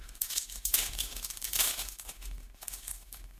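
Foil wrapper of a Panini Mosaic football card pack crinkling and tearing as it is peeled open by hand: irregular crackles, loudest about a half and one and a half seconds in, thinning out near the end.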